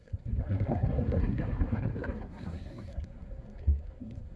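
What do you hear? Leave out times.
Underwater breathing through a scuba regulator.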